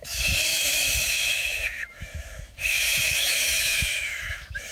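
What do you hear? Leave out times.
A man's voice making wordless light-language sounds: two long breathy, hissing exhalations.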